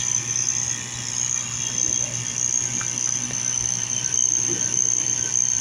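Small 12-volt water pump running steadily with a low hum, circulating water through a homemade vortex fountain. A steady high-pitched whine sits over it.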